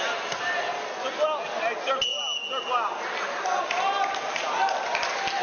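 Many voices shouting and talking in a gym, with scattered thuds. A short referee's whistle blast comes about two seconds in.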